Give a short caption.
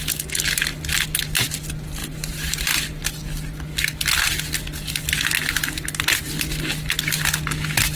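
Padded plastic mailer crinkling and being torn open by hand, in an irregular run of sharp rustles and crackles.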